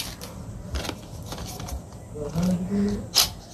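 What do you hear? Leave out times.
Plastic shrink-wrap crinkling as it is peeled off a small cardboard earbud box, fading to light scratching and handling.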